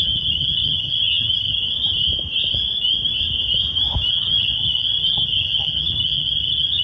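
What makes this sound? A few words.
insects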